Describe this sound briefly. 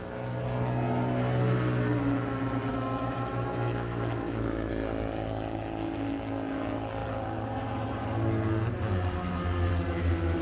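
Several racing motorcycles running hard on the circuit, their overlapping engine notes drifting up and down in pitch as the bikes pass and change speed.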